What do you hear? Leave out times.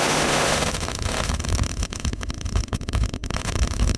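Harsh, heavily distorted noise from many clip soundtracks overlaid at once, clipped at full volume into a static-like cacophony.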